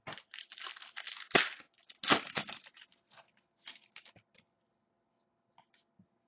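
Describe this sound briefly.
A cardboard Topps Inception card box being handled, opened and its cards pulled out: a string of taps, clicks and scraping rustles of cardboard and card stock.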